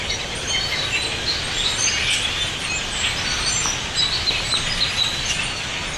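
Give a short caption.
A cacophony of many birds calling at once, a dense run of short chirps and calls that keeps going throughout, over a steady background hiss.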